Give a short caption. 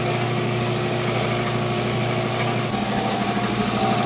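Belt-driven twin-cylinder air compressor pump running steadily during its break-in, pumping straight out to atmosphere, together with the four-stroke generator that powers its motor.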